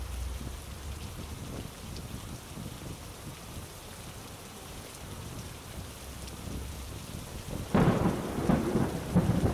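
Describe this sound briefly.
Rain falling on wet city streets, a steady hiss.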